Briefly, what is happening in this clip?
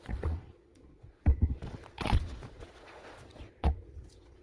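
Footsteps walking through a young spruce forest, crunching on needle litter, twigs and moss.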